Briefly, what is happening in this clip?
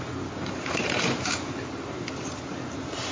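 Scattered light clicks and scrapes of hands and a screwdriver working at an opened laptop's hinges, against its plastic and metal frame.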